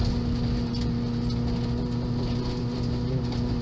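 Nissan Micra 1.0 rally car's engine, heard from inside the cabin, held at steady revs at one pitch with a slight wobble about three seconds in. Under it runs a dense rush of tyre and gravel noise with faint scattered clicks from stones.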